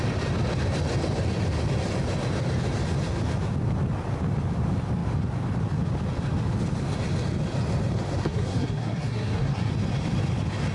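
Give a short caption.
Steady road and wind rumble from a car driving at speed.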